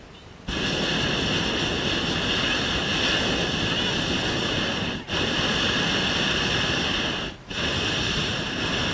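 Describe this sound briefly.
Hot-air balloon propane burner firing.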